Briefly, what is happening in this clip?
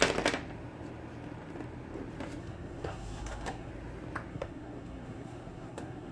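Plastic pens and markers being picked up and gathered off a wooden desk, clacking against each other and the desktop in several short spells, with lighter taps between.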